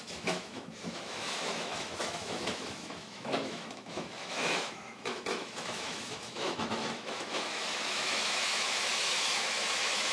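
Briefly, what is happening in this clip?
Styrofoam packing block being slid out of a cardboard box: foam rubbing and squeaking against cardboard.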